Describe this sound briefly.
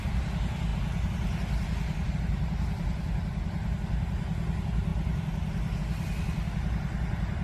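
Norfolk Southern GE wide-cab diesel locomotives running as they roll slowly past close by: a steady deep engine rumble with a hiss over it that swells and fades a few times.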